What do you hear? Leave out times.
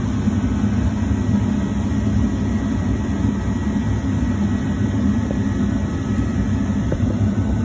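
Greenhouse heaters running with a steady low hum and rumble.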